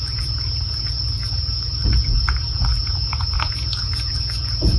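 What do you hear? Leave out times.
A cat eating from a ceramic bowl: faint small clicks of licking and chewing.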